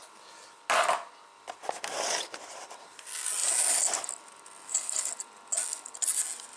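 Small plastic bag crinkling in the hands in several short rustles, then small plastic and metal kit parts clicking against the tabletop as they are handled.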